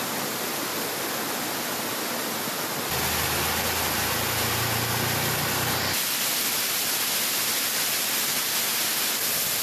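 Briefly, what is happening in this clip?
Waterfall water falling and splashing into a pool, a steady rushing noise that changes level at each cut.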